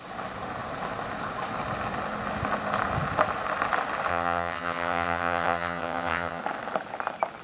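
Mercedes-Benz Sprinter delivery van driving slowly up a gravel road, its engine running and its tyres crunching and crackling on the loose stones, getting louder as it comes close. It eases to a stop near the end.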